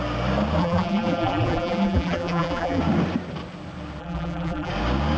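Jeep CJ-8 Scrambler's engine revving up and down under load as it crawls over a rock ledge, with a few sharp knocks.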